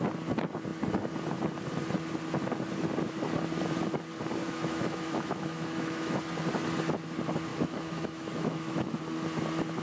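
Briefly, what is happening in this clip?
Motorboat engine running with a steady hum while it tows, over the rush of the churning wake and wind buffeting the microphone.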